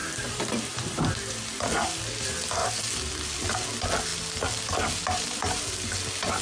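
Sliced red onions sizzling in hot oil in a wok while a slotted spatula stirs them, scraping and tapping against the pan in irregular clicks.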